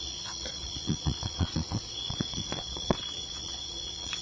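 Steady high-pitched chirring of insects, with a quick run of light clicks and taps about a second in and one sharper click about three seconds in.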